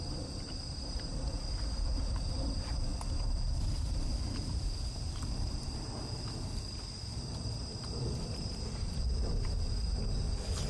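Insects trilling steadily on one high note over a low rumble that swells and fades. A short pitched sound rises and falls near the end.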